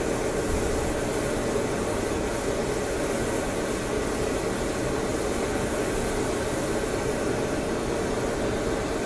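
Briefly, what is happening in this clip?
Multi-flame oxyacetylene fusion torch burning with a neutral flame, a steady rushing noise, as it fuses a sprayed alloy powder coating.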